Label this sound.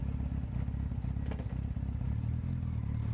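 motorcycle engine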